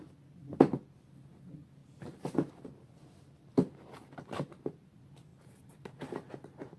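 Toiletries being packed by hand into a fabric bag: rustling with scattered knocks and clicks of plastic containers, the sharpest about half a second in and about three and a half seconds in.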